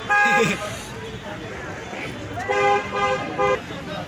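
Vehicle horns honking in the street: one short loud honk about half a second in, then a longer honk broken into about three beeps near the end.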